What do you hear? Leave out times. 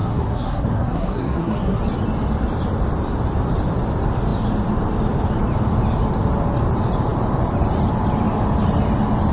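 A siren wailing.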